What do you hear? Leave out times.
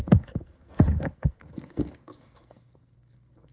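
Phone handling noise.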